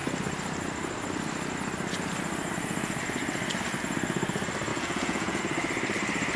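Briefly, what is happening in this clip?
Two tandem-rotor military helicopters flying low: a steady, rapid rotor chop, growing a little louder as they approach.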